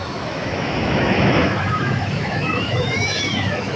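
Busy outdoor background noise with a swell of hiss about half a second in, and a brief high-pitched cry that rises and falls near the end.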